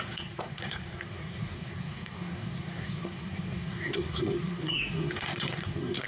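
Cooked snail shells clicking against one another and the plate as snails are picked up and their meat is pulled out with a toothpick, with a sharp click near the start. From about four seconds in, an animal calls in a run of short low notes, about four a second, and a bird chirps once.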